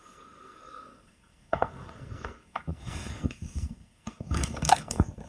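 Handling noise from a loose camera tripod being adjusted and straightened: irregular clicks, knocks and rustling that start about one and a half seconds in.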